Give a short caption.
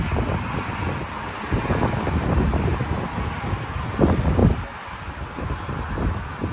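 Gusty wind buffeting the microphone: an uneven low rumble with irregular loud surges throughout.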